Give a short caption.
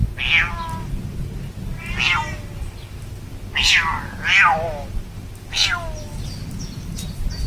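Bengal cat meowing repeatedly.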